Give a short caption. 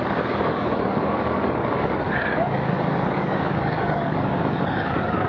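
Go-kart at speed on an indoor track, heard on board: a steady running noise with a whine that rises and falls as the kart speeds up on the straights and slows for the corners.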